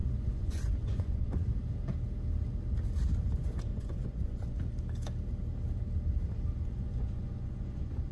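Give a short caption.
Snow shovel digging at a stuck car's rear tyre.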